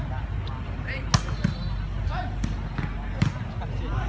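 Sharp smacks of a volleyball being struck by hand during a rally, the two loudest about two seconds apart with lighter hits between, over scattered voices.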